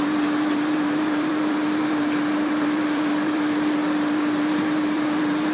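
Ship-loading bucket grain elevator running at speed with its head hood off, the steel head pulley spinning in the open casing. A loud, steady machine hum holds one constant mid-pitched tone over a wide rushing noise, with no change in speed.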